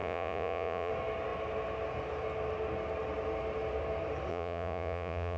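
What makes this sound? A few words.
model train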